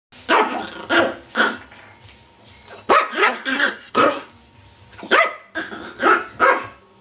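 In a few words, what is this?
dog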